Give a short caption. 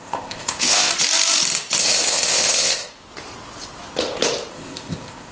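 Impact wrench working on bolts under a motorcycle, run in about four short bursts of fast hammering rattle. The last burst is shorter and rises and falls in pitch.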